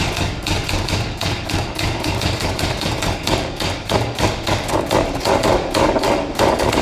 desk, mladinska, maribor - typewriter and radio
writing ”the future” text, few minutes fragment ...